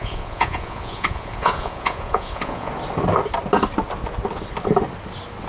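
Irregular sharp clicks and taps, a dozen or so, of a tire tool knocking against a steel Model T split rim as the tire is worked onto it.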